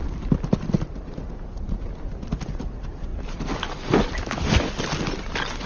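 Bharal hooves clattering on rock as the animals run across a steep slope, irregular knocks that grow into a louder, denser clatter about three and a half seconds in.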